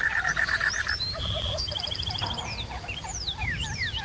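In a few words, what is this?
wild turkey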